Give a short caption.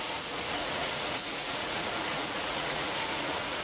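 Automatic facial tissue production line running: its conveyor belts and machinery make a steady, dense mechanical noise with a faint hum and no pauses.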